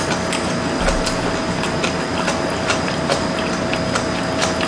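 Soft, irregular clicks and smacks of a mouth chewing chewy ramen noodles close to the microphone, with a faint steady hum underneath.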